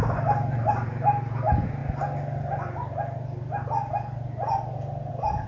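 White-breasted waterhen calling: a steady run of short, repeated notes, two or three a second, over a constant low hum.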